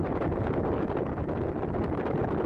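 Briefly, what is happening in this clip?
Steady rush of wind and road noise from a car moving along at speed, even throughout with no breaks.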